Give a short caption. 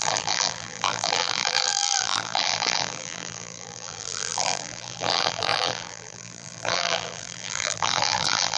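Domestic white geese honking repeatedly in short bursts of calls, with quieter gaps between them.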